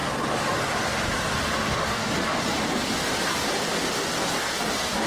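Steady hiss of a pressure-washer jet spraying water, continuous and even.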